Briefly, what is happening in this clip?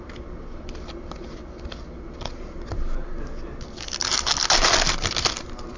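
Foil wrapper of a trading-card pack torn open.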